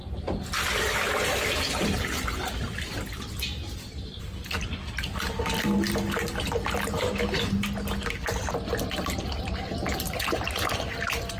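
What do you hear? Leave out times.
Water sloshing and splashing in a metal wok as sweet potatoes are rubbed clean by hand, with irregular small splashes and drips as they are turned and lifted out.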